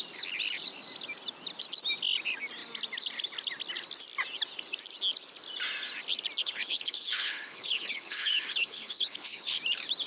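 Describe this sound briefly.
Dense chorus of small birds chirping and twittering, many short high calls overlapping without pause.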